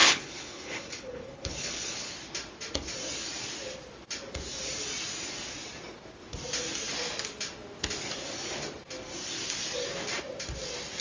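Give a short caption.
A hand rubbing and sweeping over the printed protective sheet of a large diamond painting canvas, in several long strokes with short pauses between them.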